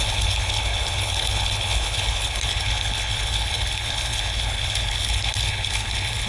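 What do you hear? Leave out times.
Underwater ambience picked up by a camera on a spearfishing dive over a rocky seabed: a steady crackling hiss.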